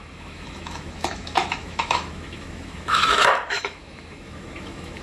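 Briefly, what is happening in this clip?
Kitchen knife cutting a green bell pepper on a wooden cutting board. Scattered cuts and knocks of the blade on the board come first.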